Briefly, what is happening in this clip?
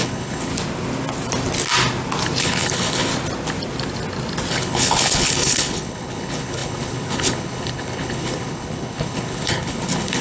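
Origami paper rustling and crinkling as modules are slid into each other's pockets and folded, with many small sharp crackles of creasing and a few longer rustles.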